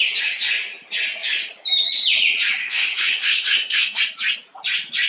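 Young macaque screaming: a run of shrill, high-pitched calls. A falling squeal opens it and comes again about one and a half seconds in, then quick pulsed cries about four a second, typical of a frightened juvenile.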